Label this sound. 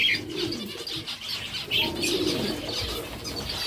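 zebra finch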